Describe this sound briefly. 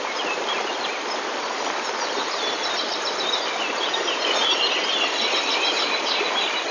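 Shallow stream rippling over rocks in a steady rush of water, with birds singing in spells of quick chirps that come and go several times over the water noise.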